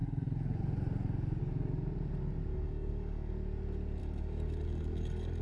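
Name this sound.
scooter engine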